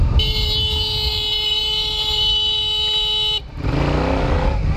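A vehicle horn held on one steady note for about three seconds, starting about half a second in and cutting off sharply, over the motorcycle's engine and wind rumble.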